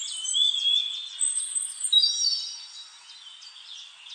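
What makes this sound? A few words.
bird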